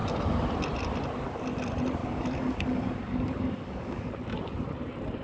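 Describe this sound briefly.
Wind rushing over the microphone of a camera carried on a moving bicycle, with a low rumble of tyres on asphalt and a faint steady hum.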